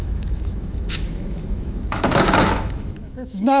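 Paint roller being swapped by hand: a brief scraping rustle a little past two seconds in, over a steady low rumble, then a man starts speaking near the end.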